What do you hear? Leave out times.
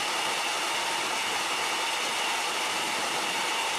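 E6ACT Newag Dragon electric freight locomotive sounding a long horn blast, the RP1 'attention' signal, as it passes, the horn's pitch dropping with the Doppler effect.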